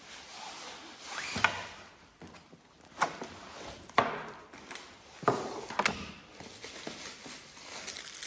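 Groceries being unpacked and set down on a table: about five sharp knocks as items are put down, with paper and plastic wrapping rustling between them.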